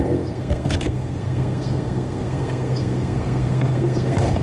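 A steady low mechanical hum, like an engine or motor running, with a few short knocks from the phone being handled.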